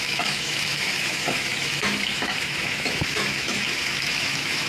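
Sliced onions, mustard seeds and curry leaves sizzling in hot oil in a non-stick kadai as they are stirred, a steady hiss with scattered sharp clicks.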